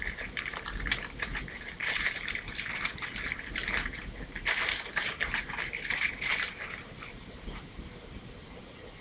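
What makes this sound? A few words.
plastic packaging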